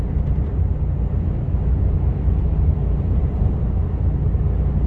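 Mercedes Actros HGV cruising on a motorway, heard from inside the cab: a steady low engine drone mixed with tyre and road noise, without change.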